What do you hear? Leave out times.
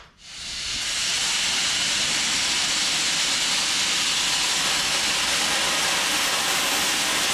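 A cordless drill whines briefly as it bores a pilot hole in steel plate.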